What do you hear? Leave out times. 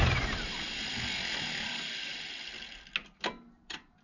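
Hydrema 912 dump truck's starter circuit on a start attempt: a few sharp solenoid clicks, a brief turn that dies away.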